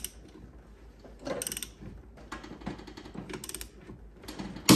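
Ratchet of a torque wrench clicking in short back-and-forth strokes as the clutch bolt is run down, then a single loud sharp click near the end as the bolt is pulled up toward 60 foot-pounds.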